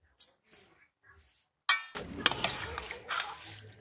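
Steel serving spoon against stainless steel bowls while fish curry is dished onto rice: faint scrapes, then a sharp metallic clink about two seconds in, followed by clattering and scraping.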